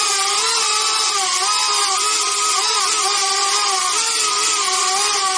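Electric motors of a small FPV quadcopter drone whining steadily, several pitches wavering and crossing as the motors speed up and slow down in flight.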